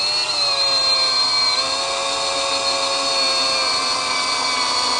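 Power drill driving a long stainless steel square-drive screw into timber, its motor whining steadily with slight shifts in pitch.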